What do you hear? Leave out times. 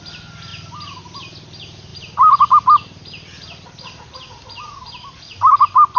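Female zebra dove calling to attract a male.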